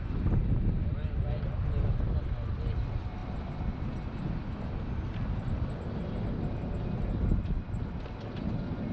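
Low, steady rumble of wind on the microphone and tyre and road noise from a moving golf cart.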